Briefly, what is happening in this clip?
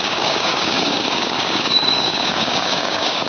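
Ground fountain fireworks spraying sparks, a loud steady hissing crackle with no break.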